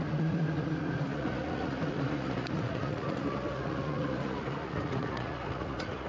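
A utility cart running while it is driven: a steady low hum, with a faint tone that slowly slides in pitch.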